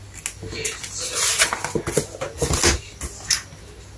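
Soft rustling and small clicks of hands handling a planner page and a stuck-down sticker strip, with one sharper click a little before three seconds in.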